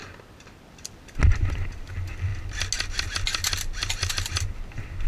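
A sudden thump about one and a half seconds in, then a low rumble of movement on the helmet-mounted camera with dense crackling of dry twigs and leaves as the player pushes through scrub.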